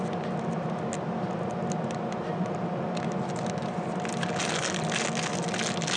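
Small resealable plastic zip bag being handled and worked open, its thin plastic crinkling and crackling, with sparse crackles at first and dense crinkling over the last two seconds.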